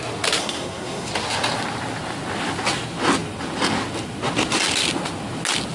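A ferret digging and burrowing in a plastic bin of dry rice: the rice rustles and scatters in uneven scrapes, coming thicker and louder in the last couple of seconds.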